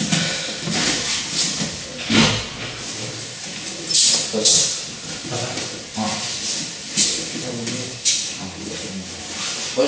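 Judo groundwork on a tatami mat: one dull thump of a body on the mat about two seconds in, then several short brushing rustles of cotton judo jackets as the children grapple, over faint low voices in the hall.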